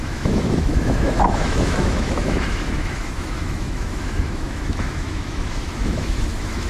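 Wind buffeting the microphone of a camera riding along on a moving bicycle: a steady, low, rushing rumble that rises and falls.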